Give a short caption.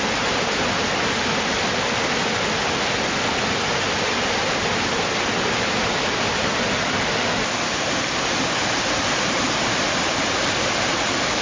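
Small waterfall on a rocky mountain stream, its water rushing and splashing in a steady, loud hiss.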